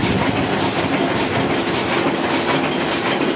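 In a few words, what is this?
printing press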